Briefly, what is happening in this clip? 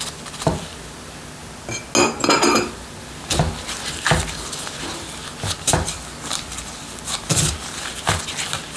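Bread dough being kneaded by a gloved hand in a glass bowl.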